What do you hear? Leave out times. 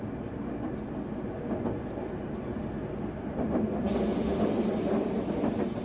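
JR West 207 series electric train running along the line: a steady rumble from the running gear.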